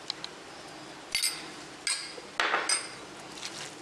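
A metal spoon clinking sharply against a stainless steel bowl about seven times as salt is added and mixed into chopped onion, tomato and ground coconut. The two loudest clinks come a little over a second in and at about two and a half seconds.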